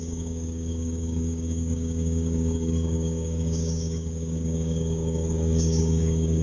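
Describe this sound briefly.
Engine of a boat passing on the river, a steady low drone growing louder as it approaches, under a high insect whine.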